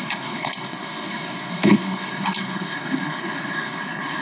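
Computer mouse clicks: a handful of short, sharp clicks, several in quick pairs, with one heavier knock a little under two seconds in. Faint steady tones run underneath.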